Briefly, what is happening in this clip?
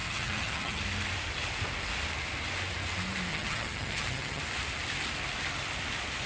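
Garden fountain: a vertical water jet splashing steadily down into a stone pool, a continuous even rush of falling water with a low rumble underneath.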